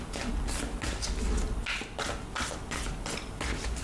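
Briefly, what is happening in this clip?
A deck of tarot cards being shuffled in the hands.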